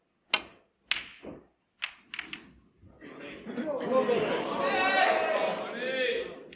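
Snooker balls clicking on the break-off: the cue striking the cue ball, then several sharp ball and cushion contacts over about two seconds. A swell of crowd murmuring in the hall follows for about three seconds, then fades.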